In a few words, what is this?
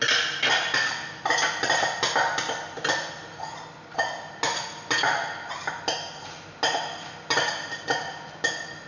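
spoon and bowl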